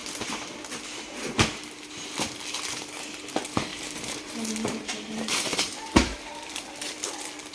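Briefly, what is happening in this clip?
Clear plastic saree wrappers crinkling and cardboard saree boxes being handled, with several sharp knocks and taps as the boxes are shifted. A faint steady hum runs underneath.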